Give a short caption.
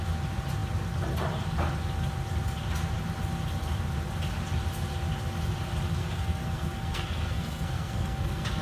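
Kitchen ambience: a steady low hum with a faint steady whine over it, broken by scattered knocks and clinks.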